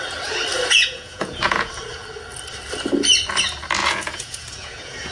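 Rose-ringed parakeet giving a handful of short chirps and squawks, spaced out over several seconds, the loudest about a second in.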